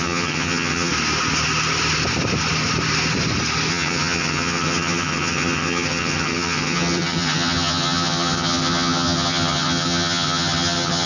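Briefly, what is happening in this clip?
Tractor-driven multicrop cutter thresher running steadily while soybean plants are fed into it: a continuous engine drone mixed with the threshing machinery's whir.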